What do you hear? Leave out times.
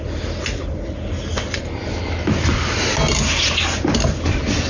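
Kitchen scissors snipping off excess puff pastry dough: a run of irregular, short clicks and snips.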